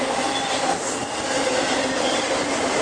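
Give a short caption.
Freight locomotive's multi-note air horn sounding as the train approaches.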